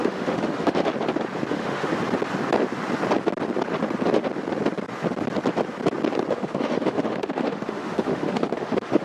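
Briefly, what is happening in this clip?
Wind and road noise from a car travelling at speed.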